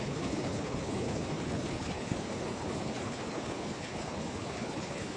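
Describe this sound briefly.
Ocean surf breaking and washing onto a sandy beach.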